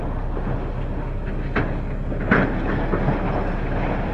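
Steady rolling rumble with two sharp knocks a little under a second apart near the middle.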